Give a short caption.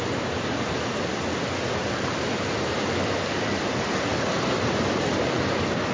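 Ocean surf breaking and washing up a flat sandy beach, a steady rush of waves, with some wind on the microphone.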